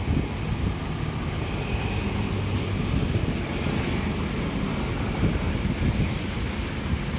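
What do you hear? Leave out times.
Heavy diesel engines of mobile cranes running steadily.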